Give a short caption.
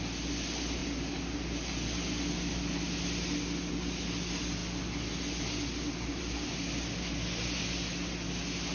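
Dust extraction system at a coffee dumping grate running.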